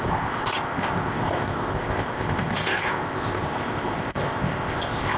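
A few clicks and rattles of an electric baby swing's metal-tube and plastic frame being folded by hand: one click about a second in, a short cluster around three seconds, and two more near the end.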